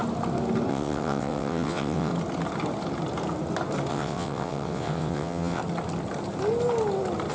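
Whole catfish deep-frying in a wok of hot cooking oil: a steady sizzling hiss with scattered pops and crackles. A short rising-then-falling tone sounds about six and a half seconds in.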